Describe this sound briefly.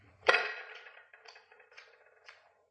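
Mouth sounds of a person eating cooked abalone.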